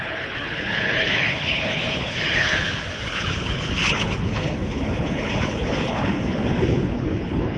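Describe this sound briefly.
Eurofighter Typhoon's twin jet engines running.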